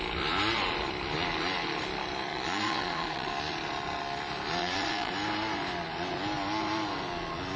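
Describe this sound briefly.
Two-stroke chainsaw engine driving a home-made radio-controlled speedboat, running continuously. Its pitch dips and climbs back several times.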